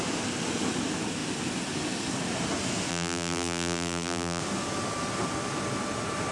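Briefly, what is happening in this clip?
Small electric grain flour mill plant running, a loud steady mechanical noise.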